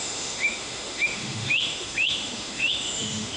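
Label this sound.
bird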